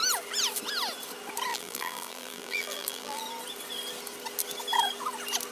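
Clear plastic packaging crinkling and rustling as it is unwrapped, with short high squeaks that rise and fall in pitch, several near the start and again about four and a half seconds in. A steady low hum runs underneath.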